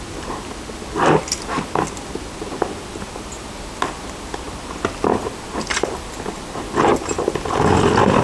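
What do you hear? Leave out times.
A key dragged and jabbed along the packing tape of a cardboard box to slit it open.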